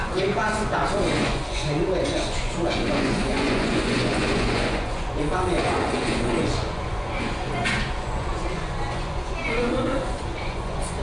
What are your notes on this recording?
In the restaurant, Binaural recordings, Zoom H4n+ Soundman OKM II